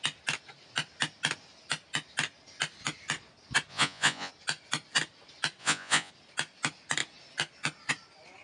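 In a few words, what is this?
hammer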